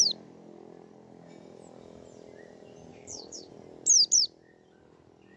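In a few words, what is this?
white-eye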